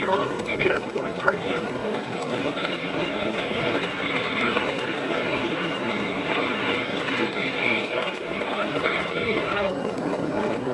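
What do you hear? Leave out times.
Steady road and tyre noise from a car driving at highway speed on a concrete expressway. A faint, narrow-band broadcast sound comes and goes above it.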